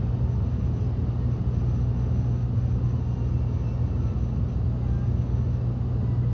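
Dash 8-300's Pratt & Whitney Canada PW123 turboprop engines and propellers heard from inside the cabin: a loud, steady low drone with a strong low hum, during the descent.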